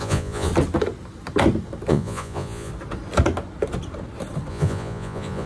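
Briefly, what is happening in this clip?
Irregular plastic clicks and knocks as a Toyota RAV4 liftgate trim piece is handled and its clips are pushed into place.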